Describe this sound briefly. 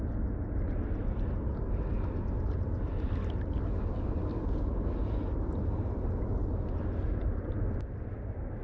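Steady low rumble of wind on the microphone, with water swishing around the legs of someone wading through a shallow marsh.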